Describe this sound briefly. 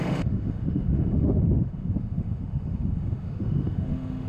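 JCB 3DX backhoe loader's diesel engine running as the machine drives over a field.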